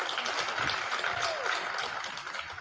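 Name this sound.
crowd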